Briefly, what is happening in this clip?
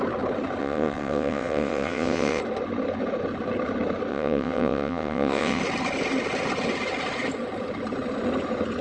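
A power tool running steadily while working against material, with a continuous rasping, scraping sound. Several stretches grow brighter and hissier as the tool bites harder.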